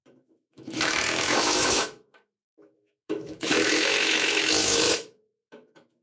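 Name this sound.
impact wrench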